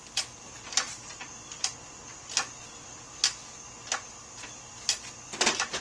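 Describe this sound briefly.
Hydraulic engine hoist being pumped to raise an engine.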